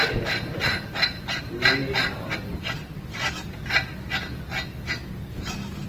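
Metal clicking from a threaded steel pipe sleeve being twisted by hand on a homemade sprinkler's swivel joint: a run of quick ratchet-like clicks, several a second, that thin out and fade toward the end.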